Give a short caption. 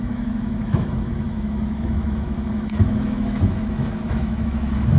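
Dennis Eagle refuse collection lorry running stationary with a steady low hum and rumble, while bins are emptied at the rear. Occasional short knocks and clunks sound over it.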